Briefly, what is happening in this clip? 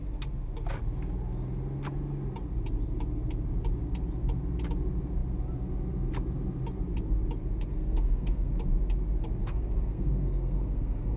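Cabin sound of a 2012 Kia Picanto's 1.0-litre three-cylinder engine and automatic gearbox on the move: a steady low engine and road rumble.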